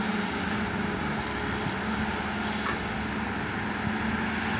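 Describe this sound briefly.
Diesel engines of a pair of Caterpillar 627G scrapers working in tandem: a steady engine drone that grows slowly louder.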